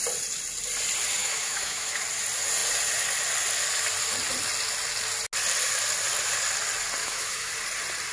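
Marinated prawns sizzling hard in hot oil, the hiss starting suddenly as they go into the pan and holding steady while they are stirred with a wooden spatula. The sound cuts out for an instant about halfway.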